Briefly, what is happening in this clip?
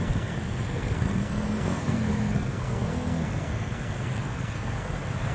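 Wind rumbling on the microphone over steady street traffic and vehicle engine noise.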